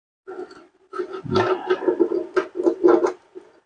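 Steel roller chain handled over a sprocket and frame, its links clicking and rattling in a run of irregular light clicks that starts about a second in.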